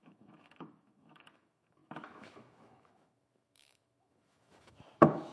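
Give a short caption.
Handling noises from work on a large RC jet fuselage: scattered scrapes and knocks.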